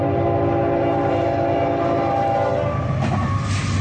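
Union Pacific diesel locomotive's air horn blowing a steady chord of several notes, cutting off about three seconds in. Under it and after it, the locomotive's engine and the train running over the crossing.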